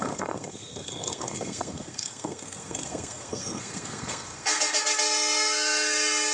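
Busy street traffic noise, then, about two-thirds of the way in, a vehicle horn sounds one long steady blast of about two seconds that cuts off abruptly.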